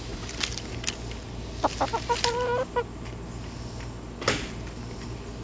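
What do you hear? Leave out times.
Hens clucking softly.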